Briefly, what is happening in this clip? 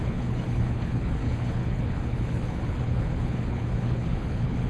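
A steady low hum under an even rush of background noise, with no change in level.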